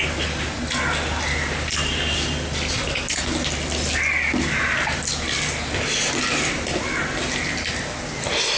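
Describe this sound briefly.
Close-up eating sounds of rice and curry mixed by hand on a steel plate and chewed: many short clicks and smacks, a few of them louder, over a low steady hum.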